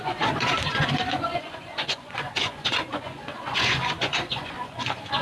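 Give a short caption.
A shovel scraping and chopping into dry soil and stones: a scatter of irregular clicks and scrapes.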